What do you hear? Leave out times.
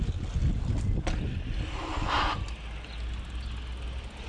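Wind buffeting the microphone as a mountain bike is ridden.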